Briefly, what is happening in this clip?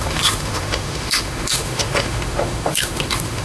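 Close-miked mouth sounds of eating braised pork by hand: biting, chewing and wet smacking, as a run of irregular sharp clicks over a faint steady hum.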